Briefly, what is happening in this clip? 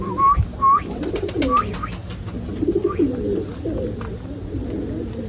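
Several homing pigeons cooing together in a loft, low overlapping calls.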